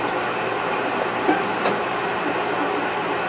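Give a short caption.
Steady room noise, an even hiss with a low hum.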